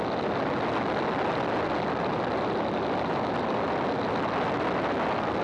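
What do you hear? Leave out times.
The Walter Minor six-cylinder air-cooled engine of a Zlin Z-326 Trener Master running steadily in cruise flight. It is heard through loud, constant wind noise on an outside-mounted camera microphone.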